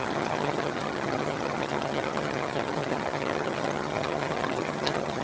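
Steady rain on a yurt's canvas roof, heard from inside the yurt, with scattered single drops ticking out of the hiss; the most distinct drop comes about four and a half seconds in.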